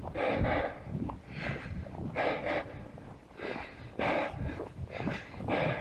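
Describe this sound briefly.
A person breathing heavily while walking, close to the microphone.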